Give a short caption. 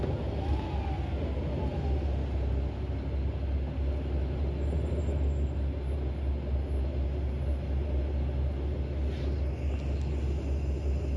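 Inside the cabin of a 2008 NABI 40-SFW transit bus under way.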